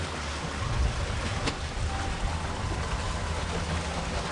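Steady background noise: an even hiss with a low hum underneath, and one sharp click about one and a half seconds in.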